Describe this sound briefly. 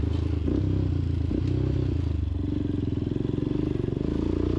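A vehicle's engine running steadily while it is driven over a rough, bumpy road, with scattered knocks and rattles from the bumps.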